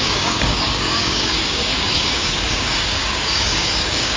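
Steady outdoor street ambience: a low traffic rumble with a high hiss and faint background voices.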